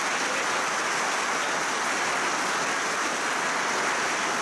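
A congregation applauding: dense, steady clapping.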